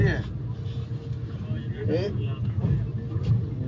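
Steady low rumble of a passenger train carriage, with short bursts of men's voices over it.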